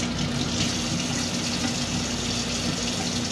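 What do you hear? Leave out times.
Steady hiss with a low hum under it, broken by a few short knocks and rustles from hands handling bacon and an aluminium foil pan on a stone counter.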